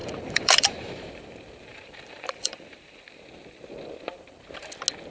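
Mountain bike rattling over a rocky trail: a few sharp knocks and clatters from the bike, the loudest cluster about half a second in, over a faint crunch of tyres on gravel.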